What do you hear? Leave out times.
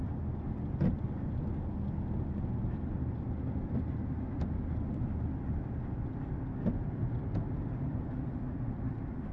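Steady engine and road noise heard inside the cab of a moving pickup truck, with a few short knocks and clicks scattered through it.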